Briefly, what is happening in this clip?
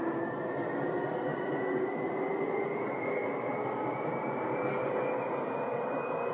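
Seibu 2000 series electric train running, heard from inside the car. A steady rumble of wheels and running gear, with a whine from the traction motors that rises slowly and evenly in pitch as the train gathers speed.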